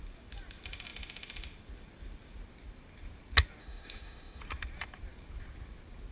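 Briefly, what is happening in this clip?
Scattered sharp clicks from airsoft guns firing.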